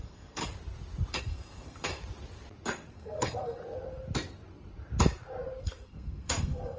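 Steady, evenly spaced sharp ticks, about four every three seconds, like a clock or metronome, with a faint steady tone joining in about halfway through.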